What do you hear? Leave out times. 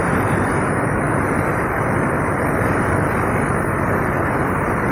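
Electric demolition hammers running continuously, chiselling into the concrete lining of a steel box.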